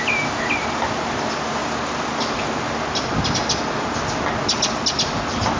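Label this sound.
bird, screwdriver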